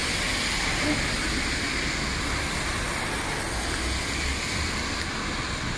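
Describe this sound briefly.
Night-time city street ambience.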